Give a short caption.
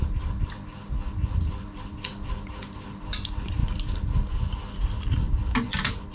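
Metal spoons and forks clinking and scraping against plates, a bowl and a serving dish during a meal: scattered light clinks.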